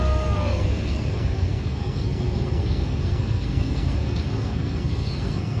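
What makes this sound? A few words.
rooster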